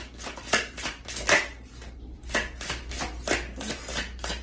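A deck of cards shuffled by hand in quick strokes, about four a second, with a short break about two seconds in.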